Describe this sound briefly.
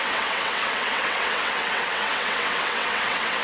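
Sapporo Municipal Subway Type 9000 rubber-tyred train running at steady speed between stations: an even rushing running noise with a faint steady tone above it.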